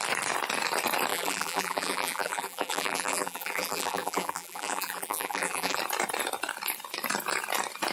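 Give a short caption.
Rain falling steadily on an umbrella held over the phone: a dense, irregular tapping of drops hitting the fabric close by.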